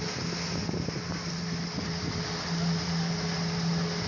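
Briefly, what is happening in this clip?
Motorboat engine running at a steady cruising drone, with water rushing past the hull as the boat moves.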